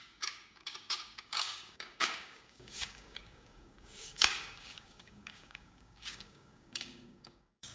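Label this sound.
tool handling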